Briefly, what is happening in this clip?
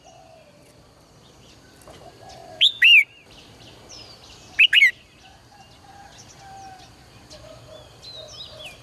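Caged female red-whiskered bulbul calling.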